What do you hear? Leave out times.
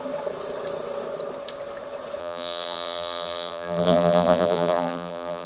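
Scuba diver breathing through a regulator underwater.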